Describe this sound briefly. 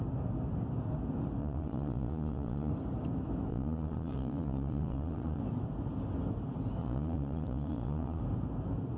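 Steady rumble and rush of a high-speed train running at speed, close to 300 km/h, heard from inside the passenger cabin. The sound stays even throughout, with no clear changes.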